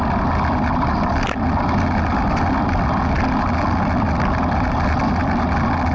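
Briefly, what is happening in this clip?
Steady wind noise on the microphone of an action camera carried by a running runner, a low rush with the jostle of the stride. It dips briefly.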